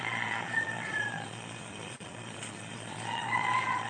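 A rooster crowing twice, each crow lasting about a second and a half, the second starting about three seconds in.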